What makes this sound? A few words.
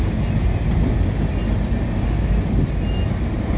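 freight train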